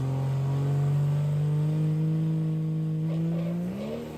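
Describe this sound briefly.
Cummins diesel drag truck making a full-throttle pass.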